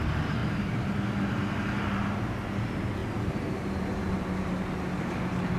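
Federal Signal Thunderbolt 1000T siren running without its blower, heard faint, a thin tone slowly falling in pitch, under a steady low hum. The weak sound comes from the dead blower motor.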